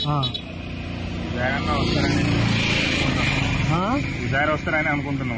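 A road vehicle passing close by, its noise swelling to a peak about two and a half seconds in and then fading away.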